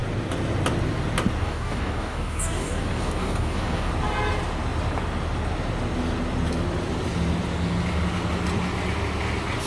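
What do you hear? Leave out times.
Fire ladder truck's diesel engine idling with a steady low rumble.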